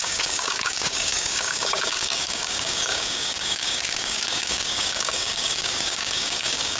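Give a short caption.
Hands-on work noise: dense, irregular clicks and light knocks over a steady hiss.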